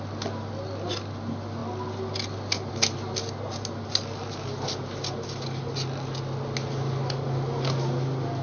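Small knife peeling the skin off a hard unripe mango: a run of short, irregular scraping cuts. A low steady hum sits underneath.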